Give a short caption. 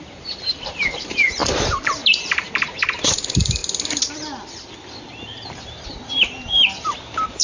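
Birdsong.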